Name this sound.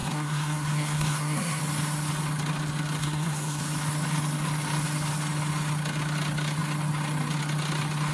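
grinder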